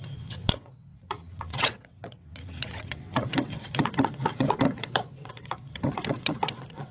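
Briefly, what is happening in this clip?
Hand ratchet wrench clicking in rapid runs as it spins a nut off the engine mount, after a few single clicks.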